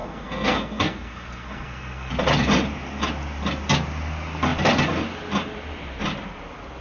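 GAZ-67's four-cylinder flathead engine being turned over with the hand crank, a series of uneven knocks from the crank and the engine's compression strokes, until near the end it catches and starts running with a fast, even beat. It is being hand-started because the battery was run flat by headlights left on.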